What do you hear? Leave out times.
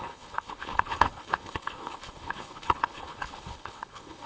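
Mountain bike rattling as it rides down a rough forest trail: a run of irregular knocks and clicks as the wheels jolt over stones and roots.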